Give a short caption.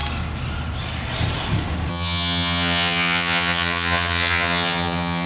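Radio-controlled car running on loose, dusty ground.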